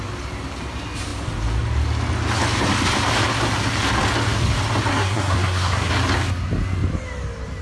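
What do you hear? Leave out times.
Heavy diesel construction machinery running with a steady low engine sound and scattered knocks and clanks.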